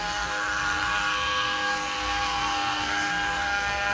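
Electric hair clipper running with a steady buzz while trimming body hair, switched off abruptly at the end.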